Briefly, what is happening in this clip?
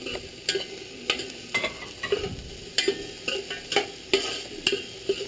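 Chopped onion and garlic frying in hot oil in an aluminium pressure-cooker pot, with a steady sizzle, as a metal spoon stirs and scrapes against the pot in repeated short clicks and scrapes. The onion has just gone in and is being sautéed until translucent.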